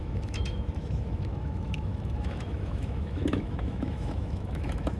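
Wind buffeting the phone's microphone, a steady low rumble, with scattered light clicks and taps.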